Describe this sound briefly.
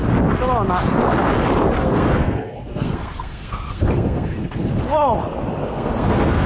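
Wind rushing over a helmet-mounted action camera's microphone as a mountain bike descends a dirt forest trail at speed, mixed with tyre and bike noise. It dips briefly a few times.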